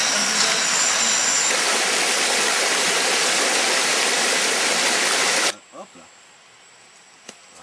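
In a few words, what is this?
stream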